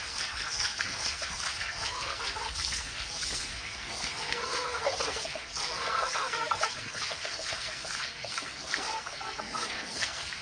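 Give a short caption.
Chickens clucking in short calls again and again, over the steady scratching of a stiff brush scrubbing a wet, soapy rug.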